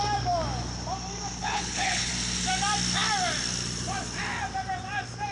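A diesel semi-truck pulling a trailer passes close by, its engine drone steady, with a steady high whine above it. Over it a man's voice preaches loudly in short phrases, half drowned by the truck.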